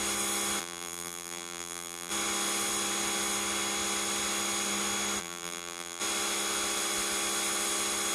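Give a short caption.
Pressure washer running steadily, a constant motor hum under the hiss of the spray jet hitting concrete.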